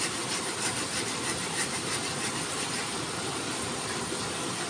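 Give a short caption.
Hand sanding of a forest red gum didgeridoo.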